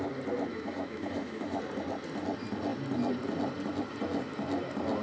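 Model train running on the layout: a steady, rhythmic mechanical beat about five times a second.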